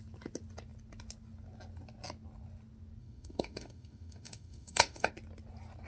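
Small cardboard box of a travel plug adapter being opened by hand: a scatter of sharp clicks and scrapes as the flaps and packaging are worked, the loudest pair about five seconds in.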